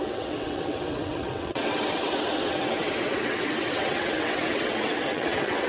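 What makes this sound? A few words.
jet engine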